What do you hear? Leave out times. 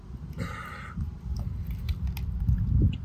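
A large kitchen knife cutting through a raw catfish head on a wooden board, carving out the gills: a run of small crunches and sharp clicks as the blade goes through gill cartilage and bone.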